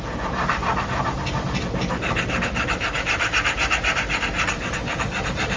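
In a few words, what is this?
sandpaper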